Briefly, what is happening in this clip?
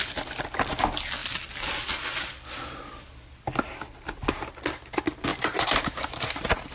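Packaging on 2017 Topps Finest trading card boxes being torn open and crinkled by hand.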